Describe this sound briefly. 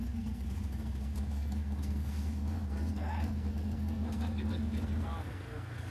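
Dirt-track modified race cars running on the track, engines wavering up and down in pitch.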